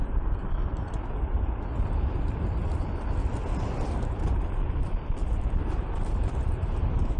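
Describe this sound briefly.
Wind buffeting a chest-mounted microphone on a moving electric scooter, a dense low rumble mixed with road noise.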